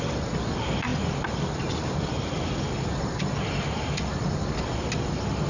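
A few sharp wooden knocks, the two loudest close together about a second in, from long wooden sticks being handled and pushed upright into the ground. A steady low background hum runs underneath.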